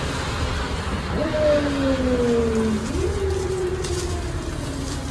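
Cabin sound of a 2001 MAN 12.220 diesel bus on the move: a steady low engine and road rumble. About one and a half seconds in, a whining tone jumps up and slides slowly down, then jumps again and slides down lower.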